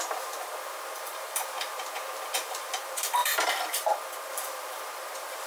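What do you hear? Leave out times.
Small metal clicks and clinks as a sheet-metal cover plate and its screws are handled and fitted.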